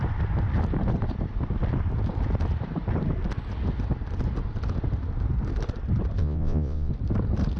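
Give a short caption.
Wind buffeting the microphone of a bicycle-mounted action camera riding at speed in a bunch of road cyclists, a loud steady low rumble.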